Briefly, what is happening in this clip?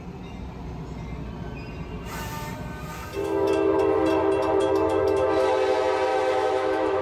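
Metra commuter train approaching with a rising rumble.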